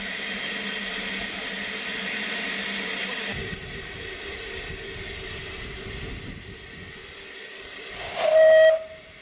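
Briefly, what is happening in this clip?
Narrow-gauge steam tank locomotive No. 190 'Lyd' hissing steam steadily.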